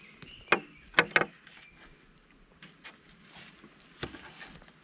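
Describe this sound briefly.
Sharp knocks of wooden boards being handled.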